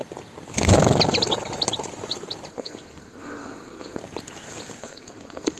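A European goldfinch is released from a hand. There is a brief, loud flutter of wings close by about a second in, followed by a quick run of short, high chirping calls.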